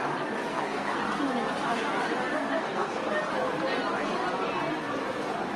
대한민국 서울특별시 서초구 고속버스터미널 지하상가 - Seoul Express Bus Terminal, Underground Shopping Arcade
Seoul Express Bus Terminal, Underground Shopping Arcade, Bicycle Horn
서울고속버스터미널 지하상가, 낮시간, 자전거 빵빵
9 September, 12:33